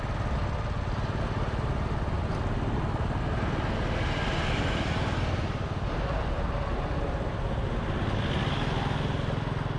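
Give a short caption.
Small motorbike engine running steadily while riding along a road, under an even rush of wind and road noise.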